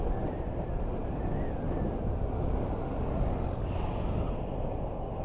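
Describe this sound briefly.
Steady wind rush and road noise from a Honda Wave Alpha underbone motorcycle on the move, heavy in the low end.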